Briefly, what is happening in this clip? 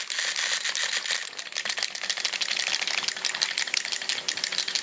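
Clockwork wind-up hopping toys running on a hard floor: a rapid, steady clicking clatter from their spring mechanisms as they hop.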